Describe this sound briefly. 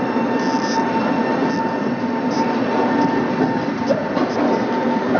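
A tram running along street rails, heard from inside the car: a steady rolling rumble with a steady high whine, and a few short high hisses from the wheels on the track.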